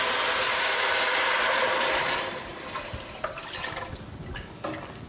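Chicken broth pouring from a glass jar into a stainless steel stockpot of sautéing vegetables: a loud rush of liquid for about three seconds that thins out and fades. Then a few light knocks as the pot is stirred with a wooden spoon.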